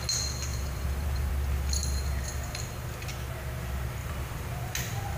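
Near-quiet room with a low hum and a few faint sharp taps of a cat's paws batting a mouse on a hard wooden floor, one just after the start and one about five seconds in.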